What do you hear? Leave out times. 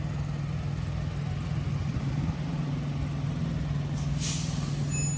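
Semi-truck diesel engine running at a steady idle.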